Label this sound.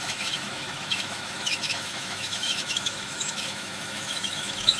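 hot air gun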